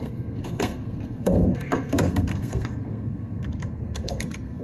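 Plastic clicks and knocks from a white security camera being handled and turned over in the hands. The loudest knock comes about a second in, and a run of light clicks follows between three and a half and four and a half seconds in.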